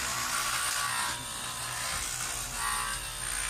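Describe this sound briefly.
Corded electric hair clippers buzzing steadily as they are run through a boy's hair.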